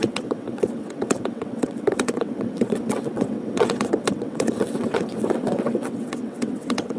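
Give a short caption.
Stylus tip tapping and sliding on a tablet's glass screen: a rapid, irregular run of light clicks, with a faint steady hum underneath.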